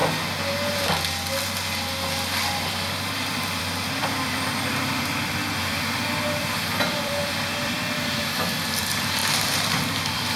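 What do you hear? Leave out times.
Volvo EC210 excavator's diesel engine running steadily under load while the machine pushes over and breaks up trees, with repeated sharp cracks of snapping and splintering wood.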